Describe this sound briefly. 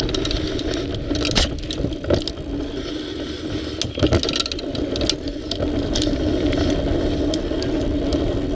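Mountain bike rolling down a dirt singletrack, heard from a camera mounted on the bike: steady tyre and wind rumble with many sharp rattles and clicks as the bike goes over bumps.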